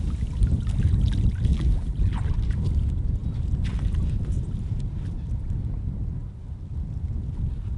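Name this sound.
footsteps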